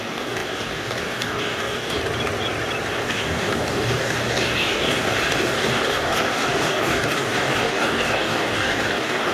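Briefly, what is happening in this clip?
HO scale model train running past close by: a steady whir of the motor and wheels on the track, with light, irregular clicks.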